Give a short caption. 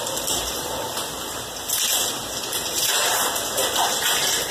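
Omelette sizzling softly in a frying pan.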